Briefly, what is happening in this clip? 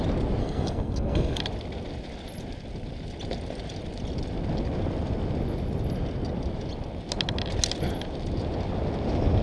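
Ride-along sound of a mountain bike descending a loose, rocky trail: tyres crunching over stones, knocks and rattles from the bike, and a continuous low rumble of wind on the camera's microphone.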